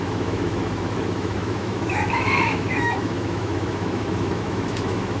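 A short animal call, lasting about a second, about two seconds in, over a steady low hum.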